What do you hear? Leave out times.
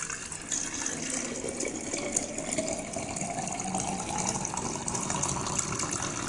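A drink poured in a steady stream into a glass mason-jar mug, splashing, with a tone that rises in pitch as the jar fills.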